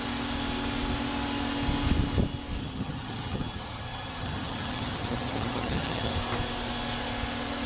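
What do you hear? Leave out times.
A steady mechanical hum with a strong even tone, dipping briefly a few times.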